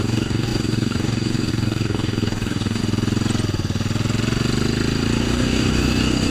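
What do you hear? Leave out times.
ATV engine running steadily as the quad rides along a dirt trail, its note rising and falling a few times with the throttle, with an occasional knock from the bumpy ground.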